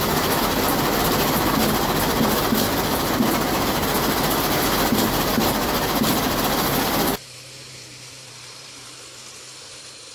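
Fruit weight-sorting conveyor line running: a loud, dense machinery noise with a few sharp knocks. About seven seconds in it cuts off abruptly to a much quieter steady low hum.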